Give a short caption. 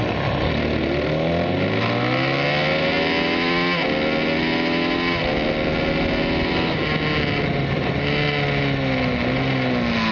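Supermoto motorcycle engine heard on board, revving up through the gears and dropping back over and over as the bike accelerates out of corners and slows into the next, with a steady wind rush over the microphone.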